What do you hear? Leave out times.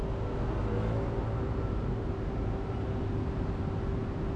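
Steady engine and tyre noise of a car driving slowly, with a constant hum over it.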